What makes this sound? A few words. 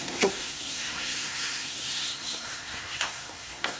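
dial indicator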